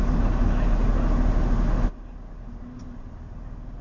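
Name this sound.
truck engine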